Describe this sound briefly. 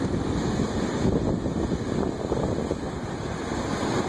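Ocean surf breaking and washing over rocks at the shoreline: a continuous rushing noise that swells and eases a little as waves come in.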